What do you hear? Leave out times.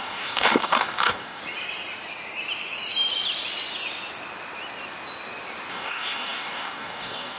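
Birds chirping and calling over a faint outdoor hiss.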